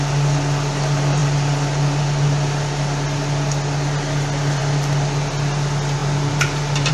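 Steady electric hum of a fan motor, even and unchanging, with a couple of faint clicks of the spoon against the pan near the end.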